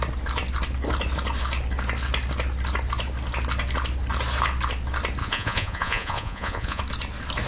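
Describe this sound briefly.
Boston terrier eating wet food from a plastic bowl: a quick, continuous run of wet lapping and small clicks of its tongue and teeth against the bowl.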